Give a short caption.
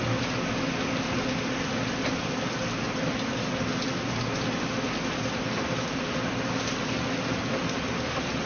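Steady rain falling, an even hiss of water with many small drop ticks, over a faint steady low hum.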